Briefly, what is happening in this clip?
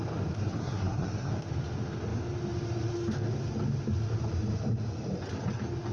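Komatsu PC200 hydraulic excavator's diesel engine running under load as it digs and shifts river stones, its note rising and falling with the work of the hydraulics, with a few knocks of stone against the bucket. Rushing shallow river water runs underneath.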